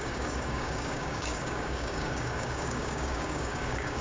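Tomato-onion masala sizzling softly in a clay pot over a gas flame, a steady low frying hiss, with a faint tap about one and a half seconds in as pieces of drumstick and brinjal are dropped in.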